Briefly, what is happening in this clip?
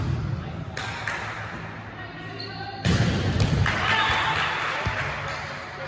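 Volleyball being played in a large echoing gym: a series of sharp hits of the ball, with players' voices calling out between them.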